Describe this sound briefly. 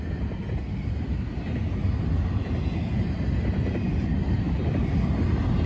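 The multi-note air horn of a Florida East Coast Railway GE ES44C4 locomotive sounds seven blasts, long and short, as it approaches and crosses a grade crossing. The last blast is held longest. After the horn stops.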